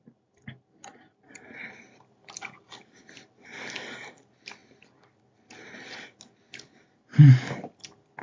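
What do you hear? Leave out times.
Mouth sounds of someone eating ice cream off a spoon, in short stop-start bursts with sharp clicks among them.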